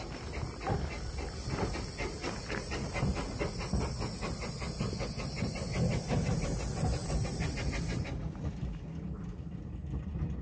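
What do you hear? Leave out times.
Small steam tank locomotive hissing steam. After a cut, a steam-hauled passenger train runs past close by.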